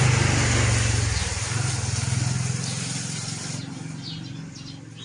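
A passing vehicle's engine, a steady low hum that fades away over about four seconds.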